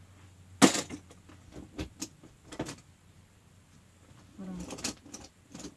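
Handling noise: a sharp click about a second in, followed by a few lighter clicks and knocks, as small plastic toys are moved about by hand.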